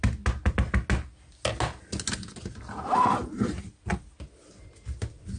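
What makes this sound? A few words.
ink pad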